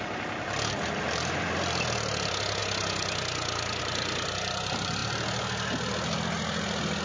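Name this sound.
tractor engine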